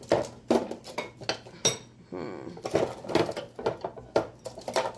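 Drawer being shoved and its contents handled, small hard and metal items inside clattering and clinking in a string of irregular knocks; the drawer is having a hard time closing.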